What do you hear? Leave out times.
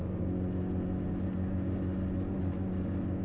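Turbocharged CA18DET 1.8-litre four-cylinder of a Nissan 200SX S13 running hard under load, heard from inside the car. It holds high revs through long pulls.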